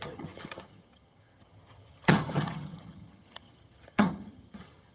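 A wooden box frame with a wire-mesh side being handled and set down on soil: light knocks and rustling at first, then two dull thunks about two seconds apart, the first the loudest.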